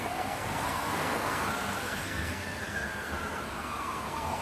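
A siren wailing once, its pitch rising slowly for about two seconds and then falling away, over a steady low background rumble. A sharp click comes right at the start.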